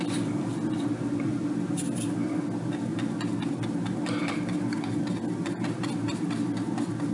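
Light, irregular ticks and short scratches of a liner brush laying highlight strokes on a stretched canvas, over a low steady hum.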